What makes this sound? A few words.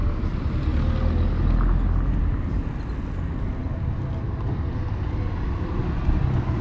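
road traffic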